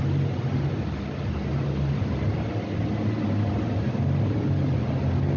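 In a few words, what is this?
rumble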